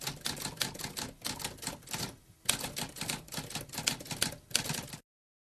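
Manual typewriter typing: a rapid run of clacking keystrokes, with a brief pause about halfway, that stops abruptly about four and a half seconds in.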